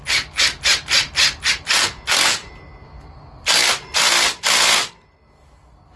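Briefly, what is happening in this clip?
Cordless impact driver run on a bolt at a dirt bike's front axle: about a dozen short trigger pulses coming faster and faster.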